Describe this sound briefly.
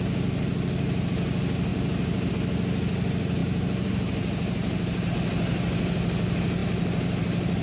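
Antonov An-2's nine-cylinder Shvetsov ASh-62 radial engine and propeller droning steadily in flight, heard from inside the cabin with a constant airflow hiss.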